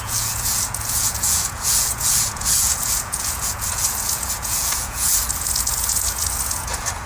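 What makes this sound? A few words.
scrub brush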